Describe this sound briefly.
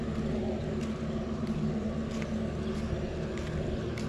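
Steady low engine drone.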